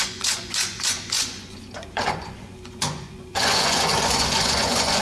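Wooden UGears tram model being wound, its ratchet clicking about three times a second, then stopping, with a couple of single clicks after. About three and a half seconds in, the tram is released and its rubber-band motor drives the plywood gears in a steady, dense rattle as it runs along its wooden rails.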